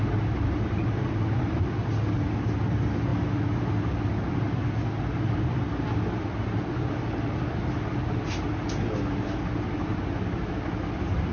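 Steady low mechanical hum with a rushing noise, like a motor or fan running, with a few faint ticks about three-quarters of the way through.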